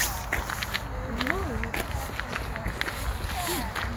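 Footsteps on a gravel path, an irregular run of small crunching steps, with faint voices of other people in the background.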